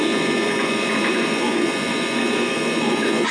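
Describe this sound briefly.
DATRON M8Cube CNC mill's high-speed spindle running with a steady whine while an engraving tool cuts into the skin of a butternut pumpkin turning on the fourth axis.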